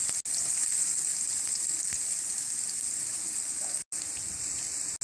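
Chopped red onions frying in hot oil in a nonstick wok: a steady high sizzle with small crackles. The sound drops out completely for an instant three times.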